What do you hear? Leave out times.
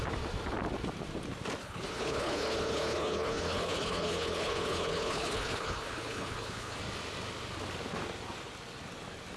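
Motorcycle on the road in traffic: continuous engine and road noise.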